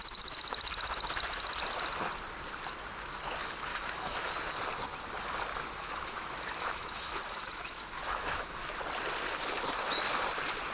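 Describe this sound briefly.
Moose wading and splashing through shallow pond water.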